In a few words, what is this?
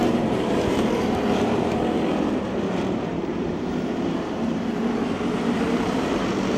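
race car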